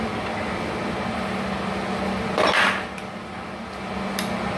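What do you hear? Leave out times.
Steady hum of a switched-on Multipro MMAG 600 welding machine.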